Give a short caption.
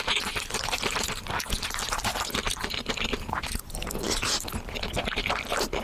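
Close-miked mukbang eating sounds: chewing and slurping thick noodles in black bean sauce and biting into crisp fried dumplings, a dense, continuous run of crunches and chewing noises.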